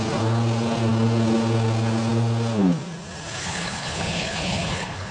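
Small gasoline engine running fast and steady, then dropping in pitch a little under three seconds in and carrying on lower and rougher.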